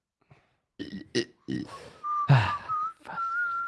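A man burps about two and a half seconds in. This is followed by short whistled notes at a steady pitch, the last one held until the end.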